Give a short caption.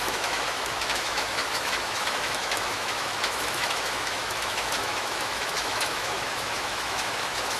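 Steady rain: an even, unbroken hiss with individual drops ticking through it.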